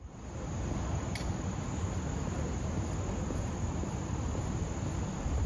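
Outdoor ambience fading in: a steady high drone of insects over a low rumble, with a short click about one and a half seconds in and a low thump near the end.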